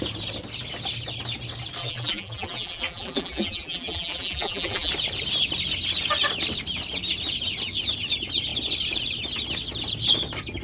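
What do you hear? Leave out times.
A flock of about forty five-week-old kampung chicks peeping nonstop, many high calls overlapping, with a low hum underneath and a few knocks.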